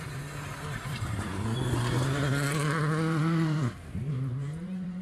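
Rally car engine at full throttle on a gravel stage, climbing in pitch and loudness as the car approaches and holding high. About four seconds in the revs drop sharply, then rise in one short burst of throttle and fall away as the car passes in a cloud of dust.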